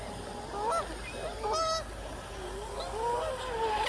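Canada geese honking: a call about a second in, another just before two seconds, then a run of honks near the end.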